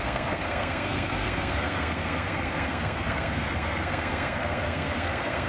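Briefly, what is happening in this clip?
Diesel engines of wheel loaders and a Shantui bulldozer running under load while moving dirt.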